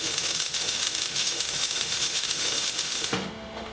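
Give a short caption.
Aluminium MIG welding with a spool gun, probably on minimum current.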